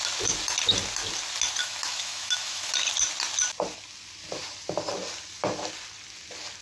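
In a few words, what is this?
frying pan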